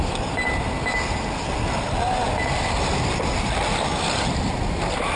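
Wind buffeting the microphone, with faint distant voices and a single sharp knock about three and a half seconds in.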